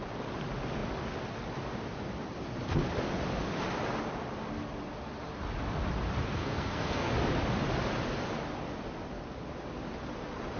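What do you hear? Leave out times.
Ocean waves washing in.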